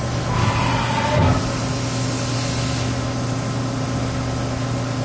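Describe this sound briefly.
CNC vertical machining center running as a long drill bores into a billet aluminum Ford big-block engine block: a steady machine hum with several held tones.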